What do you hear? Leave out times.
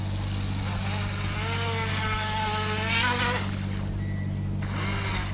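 Radio-controlled speedboat's 380 electric motor running on the water.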